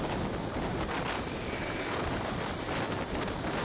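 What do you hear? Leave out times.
Loud, steady wind rushing over a microphone held out of a moving train's window, mixed with the running of the train hauled by an HŽ 2044 diesel locomotive.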